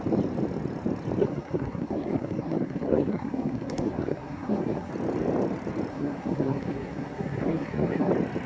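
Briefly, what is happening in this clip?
Wind buffeting the microphone of a camera on a moving e-bike, a constant gusty rush with tyre rumble from the concrete sidewalk.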